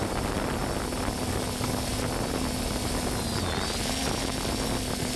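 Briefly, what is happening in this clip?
3DR Solo quadcopter's electric motors and propellers humming steadily in flight, recorded from the drone's own camera.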